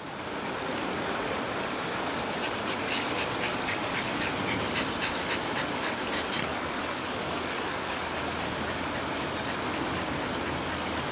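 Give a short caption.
River water running steadily over rocks, a continuous rushing.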